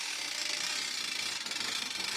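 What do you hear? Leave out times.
Ratchet mechanism clicking rapidly and steadily as it draws a natural-fibre rope under a rising load on a tensile test rig.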